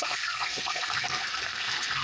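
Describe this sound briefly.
Raw chicken pieces frying in hot oil in a stainless-steel pan, a dense sizzle with scattered pops.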